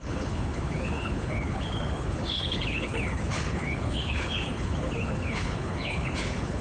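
Birds chirping: short, curving chirps repeated every second or so, starting about a second in, over a steady low background noise.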